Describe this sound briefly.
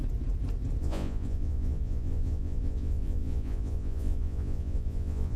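1960 Ford Galaxie Starliner's engine running at a steady idle, heard at the tailpipe, freshly started after restoration work. The exhaust is a deep, even rumble.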